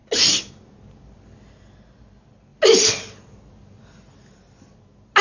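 A woman sneezing three times, about two and a half seconds apart, each sneeze short and sudden. They are deliberately forced, artificial sneezes rather than natural ones.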